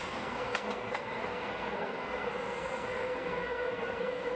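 Tokyo Metro 16000 series subway train running through a tunnel, heard from inside the driver's cab: a steady rumble of wheels on rail with a steady high tone over it, and two short clicks about a second in.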